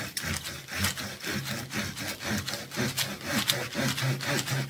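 A knife sawing back and forth through a compressed coir potting brick: a steady run of rasping, scraping strokes, a few a second.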